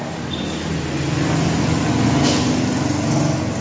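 A low engine drone, as of a motor vehicle going by, that swells towards the middle and eases off again.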